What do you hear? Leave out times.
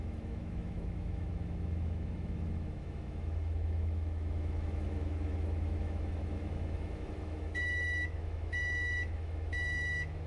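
Microwave oven with a steady low electrical hum.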